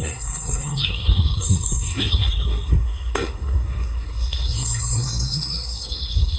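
Small birds chirping and singing in repeated short, high notes, over a steady low background rumble.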